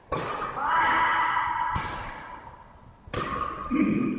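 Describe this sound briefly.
Badminton rackets striking a shuttlecock in a rally.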